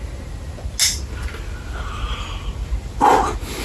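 A pocket lighter struck once with a single sharp click about a second in, lighting a flame to burn a playing card; otherwise quiet room tone, with a short louder sound just before the end.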